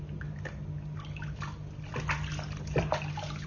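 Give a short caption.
Water sloshing and splashing in a shallow plastic tub as hands scoop and rub water over two baby monkeys, in short irregular splashes.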